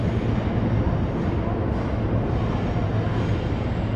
Bahnhofpl., Bern, Schweiz - Bern, Bahnhof, Gleis 6
Waiting for a train on the moderately crowded platform No 6.